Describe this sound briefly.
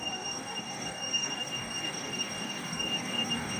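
A steady, high-pitched whine held on one pitch over faint background noise.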